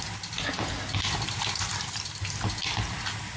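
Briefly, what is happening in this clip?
Hand squeezing and turning raw chicken pieces in a soy-sauce marinade in a bowl: faint, scattered wet squelches and clicks.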